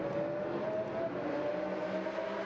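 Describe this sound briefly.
Racing car engines at high revs as several GT race cars pass in succession, one after another. The engine pitch climbs and drops sharply with gear changes.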